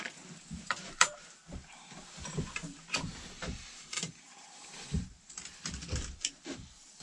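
Spoon, plates and a plastic tub being handled on a wooden table: scattered sharp clicks, taps and dull knocks, including a plastic lid being put on the tub. The sounds thin out near the end.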